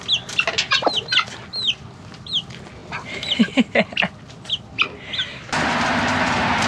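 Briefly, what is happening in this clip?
Baby chick peeping: a string of short, high peeps, each sliding down in pitch.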